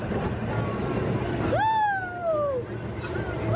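Small park toy train rolling along its narrow track, a steady rumble and clatter of the carriages. About halfway through, a loud high call rises quickly and then slides down in pitch over about a second.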